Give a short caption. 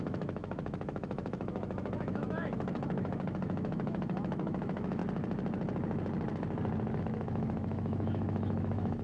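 A steady low engine drone.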